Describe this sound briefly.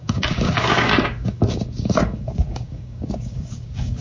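Hands fitting a plastic idler gear into a Kyosho Raider RC car's open plastic gearbox: scattered light clicks and rattles of small plastic gears and parts, with short scratchy bursts of handling noise.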